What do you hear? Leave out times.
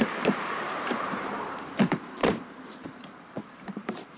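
Large cardboard box being opened: packing tape slit and torn and the flaps pulled back.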